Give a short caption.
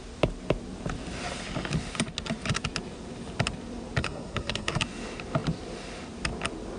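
Irregular runs of sharp clicks from keys being tapped, several in quick succession: a calculation being worked out.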